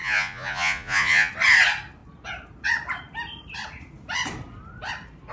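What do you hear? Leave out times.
A flock of Australian magpies calling while feeding together.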